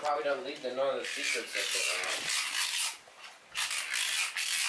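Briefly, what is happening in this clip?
Handling noise from a handheld camera: the microphone rubbing and scraping against clothing as the camera is carried, in a run of rough strokes.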